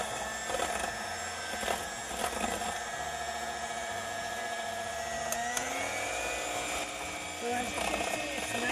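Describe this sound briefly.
Electric hand mixer beating egg whites and sugar into meringue in a stainless steel bowl.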